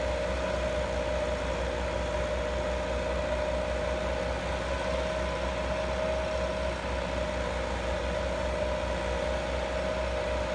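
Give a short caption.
Four-cylinder diesel engines of Massey Ferguson tractors running steadily under load as they drive 60-blade rotavators through the soil. The engine note is a constant drone with a steady whine in it.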